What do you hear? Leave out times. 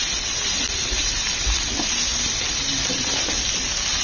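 Banana skipper caterpillars frying in a metal pan over a wood fire.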